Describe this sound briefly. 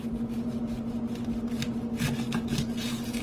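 Chef's knife slicing an onion on a wooden cutting board.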